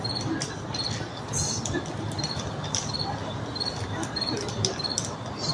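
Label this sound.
cricket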